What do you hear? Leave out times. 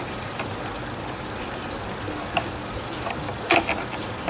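Pliers working a small part out of the steel action of an Original Model 50 air rifle, giving sparse sharp metal clicks.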